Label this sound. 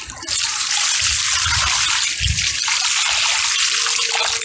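water pouring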